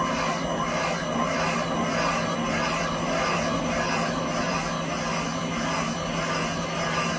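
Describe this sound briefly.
Valve seat cutter spinning in a valve seat of a John Deere 6068 cast iron cylinder head, cutting a three-angle seat.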